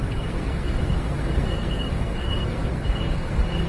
Taoyuan Station - Environmental Noise
Square in front of the station, The air-conditioned department stores noise, Traffic Noise, Sony PCM D50 + Soundman OKM II
Taoyuan County, Taiwan, 12 August, 13:25